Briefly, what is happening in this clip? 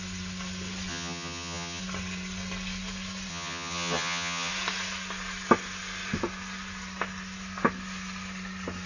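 Sukuma wiki (collard greens) sizzling as they fry in a metal pan over a firewood fire, with stirring.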